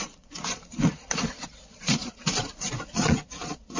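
Crumpled, napkin-like paper crinkling and rustling as hands press it down onto a glued surface, in short irregular crackles.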